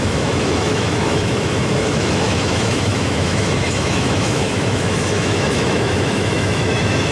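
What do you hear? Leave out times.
A loaded rail train's flatcars, stacked with welded rail, rolling steadily past. Their steel wheels make a continuous loud rumble on the track, with light clicking over the rail joints.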